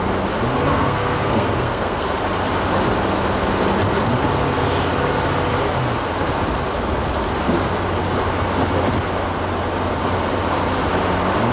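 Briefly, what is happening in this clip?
Car engine and tyre noise on a snow-packed road, heard from inside the cabin while driving. The engine note rises and falls back several times over a steady road rumble.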